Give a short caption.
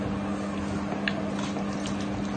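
A hand mixing rice and dal on a steel plate, with a few faint, light clicks and clinks, over a steady low hum.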